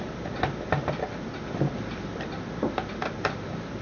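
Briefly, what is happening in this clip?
Screwdriver backing machine screws out of the plastic case of a Hickok LX303 multimeter: scattered small clicks and ticks.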